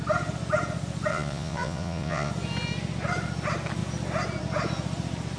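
A dog barking repeatedly, about two barks a second, over a steady low hum.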